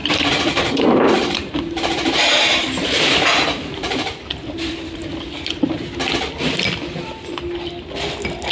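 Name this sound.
crunching food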